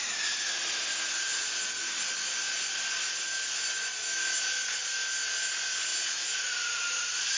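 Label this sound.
propeller motor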